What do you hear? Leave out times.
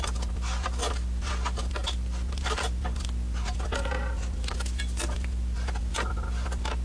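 Felt-tip marker scratching along a steel truck frame rail in short, irregular strokes, with light clicks of a metal straightedge against the rail, as the sections to be cut out are cross-hatched.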